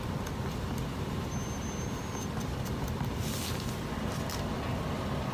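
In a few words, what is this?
room tone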